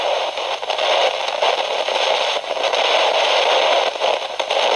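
Hissing, crackling static noise that swells and fades unevenly.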